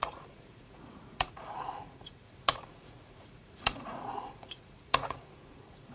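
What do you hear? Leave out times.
A straight razor being stroked with very light pressure across a wet Naniwa Superstone 12K finishing water stone to refresh its edge. About ten even strokes, each a short swish with a sharp click as the blade is turned over on its spine.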